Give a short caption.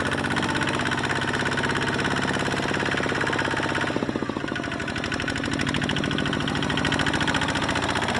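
Single-cylinder Kubota ZT155 diesel engine of a two-wheel walking tractor running steadily with a rapid knocking chug while hauling a loaded trailer.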